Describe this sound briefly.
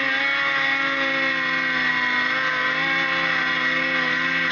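Snowmobile engine running hard up a steep snow chute, its pitch repeatedly dipping and climbing again as the throttle is worked.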